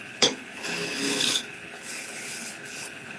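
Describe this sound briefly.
Flat chisel cutting a wooden spindle spinning on a lathe.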